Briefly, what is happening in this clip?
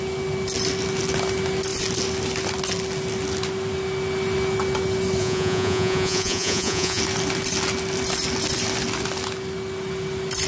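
Numatic Hetty HET 200A vacuum cleaner running with a steady motor whine as its metal wand sucks up small metal objects.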